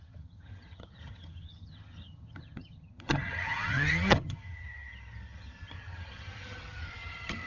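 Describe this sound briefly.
A power nail gun fires nails into tongue-and-groove siding boards, with several sharp cracks. Its motor whine rises before a shot and falls slowly away after it.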